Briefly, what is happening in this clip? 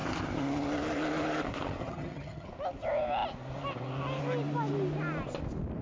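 Rally car driven hard on a gravel forest stage.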